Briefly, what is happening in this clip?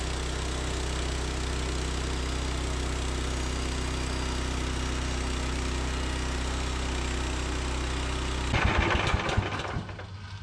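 Gas engine of a Woodland Mills HM126 portable band sawmill running steadily while the mill rips a board.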